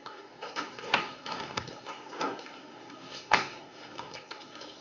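Pork lard being beaten by hand in a bowl: irregular wet squelches and slaps, the loudest about three and a half seconds in.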